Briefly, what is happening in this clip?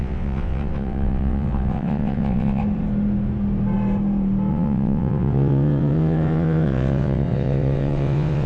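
BMW F80 M3 Competition's twin-turbo 3.0-litre inline-six, tuned with a Bootmod3 Stage 1 map, accelerating hard in several pulls. The engine note rises, drops at each upshift and climbs again.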